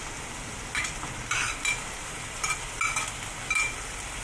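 Wooden spatula knocking and scraping against a ceramic bowl at irregular intervals as cooked rice is pushed out into a wok, several knocks ringing briefly. A soft frying sizzle from the wok runs underneath.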